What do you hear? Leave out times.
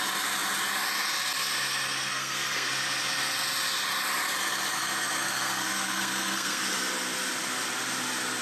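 A belt-driven wheat flour mill (atta chakki) powered by a 20 HP electric motor running at speed, with a steady machine hum.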